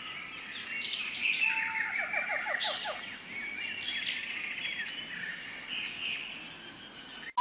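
Wild birds chirping and calling over a steady high insect drone, with a quick run of falling whistled notes about one and a half seconds in. Near the end, after an abrupt break, a much louder rising bird call.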